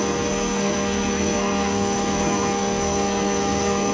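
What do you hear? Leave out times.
MultiCam 5000 series CNC router spindle cutting 3/4-inch aluminum plate with a 1/2-inch spiral O-flute bit. It makes a steady machining whine of several even tones that holds without a break.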